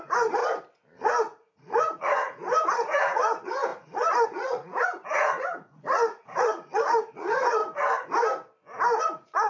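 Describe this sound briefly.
A pack of basset hounds barking over one another in rough play, the barks coming thick and almost without pause, with a few brief lulls.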